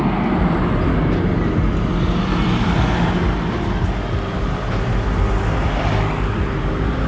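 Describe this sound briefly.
Road traffic: cars and a pickup truck driving past close by, their engine and tyre noise swelling and fading in turn.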